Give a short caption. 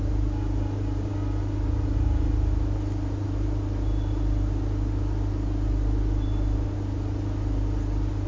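Steady low hum and rumble from a running machine, with a few faint clicks.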